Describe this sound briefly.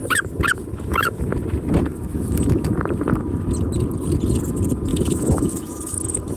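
Steady low rumble of wind and water along a rocky shore.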